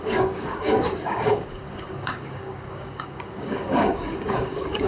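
Chewing and crunching on fried egret, gnawing the head and hard bones: soft scraping mouth noises and small clicks, with one sharp crack about two seconds in.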